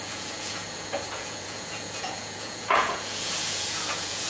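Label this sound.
rolling pin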